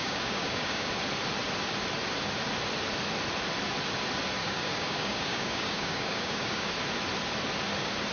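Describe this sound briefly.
Steady, even hiss with no other events: the background noise of the recording while nobody speaks.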